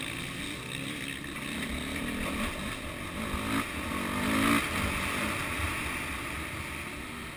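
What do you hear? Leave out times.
Dirt bike engine heard from on board, revving up and down over and over as the rider accelerates and shifts.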